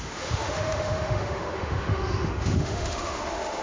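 Suburban street sound: a low rumble with a steady hum from traffic, and two short high bird chirps, one at the start and one a little after two seconds in.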